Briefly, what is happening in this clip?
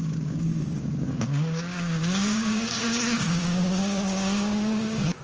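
Rally cars' engines revving hard through the gears on gravel stages, the pitch climbing and falling back with each gear change, over the hiss of tyres on loose gravel. The sound changes abruptly several times as one car's pass gives way to another.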